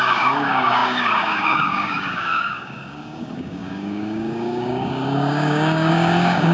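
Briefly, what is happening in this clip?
Subaru Impreza rally car's flat-four boxer engine revving hard, its pitch climbing and falling again and again as it accelerates, changes gear and lifts off through tight turns.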